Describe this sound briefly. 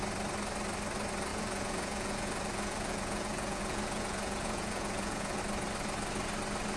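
A heavy vehicle's engine idling steadily, with a few sharp clicks and knocks over it.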